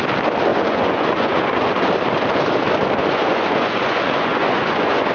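Strong wind buffeting a small handheld recorder's microphone: a loud, steady rushing that masks everything else.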